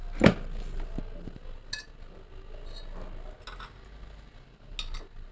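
A few scattered sharp clinks and knocks of a utensil against a stainless steel pan holding freshly added sliced onions in hot mustard oil. The loudest clink comes just under half a second in.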